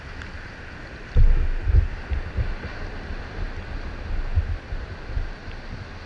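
Sea water rushing and splashing around a kayak as a wooden Greenland paddle dips through choppy surf, with low wind gusts buffeting the microphone from about one and a half seconds in.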